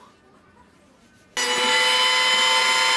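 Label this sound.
electric planer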